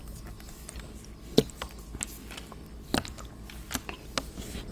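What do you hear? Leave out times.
Close-miked eating of mac and cheese: an irregular run of short wet mouth clicks and smacks as it is chewed.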